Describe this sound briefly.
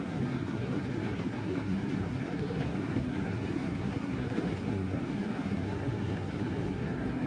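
Massey Ferguson combine harvester running while cutting grain, a steady machine drone that holds without a break.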